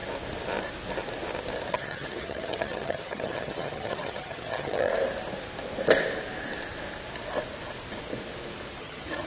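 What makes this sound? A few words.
elevator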